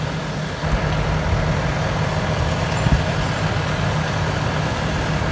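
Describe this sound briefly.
Dump truck's diesel engine running as the truck drives slowly closer over a dirt track.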